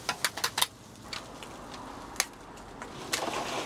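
Cooking utensils clacking at a taco stand's griddle: a quick run of about six sharp clacks in the first second, then two more spaced out.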